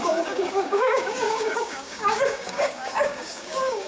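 Short whining, whimpering cries, pitched and bending, thickest in the first second and then coming in scattered short bursts.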